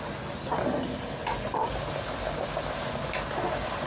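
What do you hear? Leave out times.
A stuffed green-pea puri frying gently with a faint sizzle, in oil that is not yet hot enough. A perforated steel slotted spoon clicks and scrapes against the kadai many times, at irregular moments.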